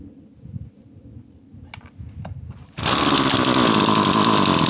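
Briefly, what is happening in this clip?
A few light clicks of handling.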